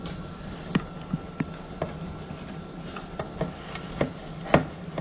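Handheld manual can opener being cranked around a tin can: a run of irregular sharp clicks as the cutting wheel bites and the key is turned, the loudest about four and a half seconds in. A steady low hum runs underneath.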